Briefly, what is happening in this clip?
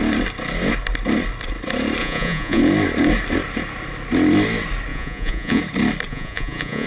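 Honda CRF single-cylinder four-stroke dirt bike engine heard on board while riding. It revs up and down again and again as the throttle opens and closes.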